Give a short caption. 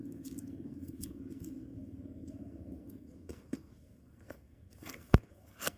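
A cardboard toy box being opened by hand.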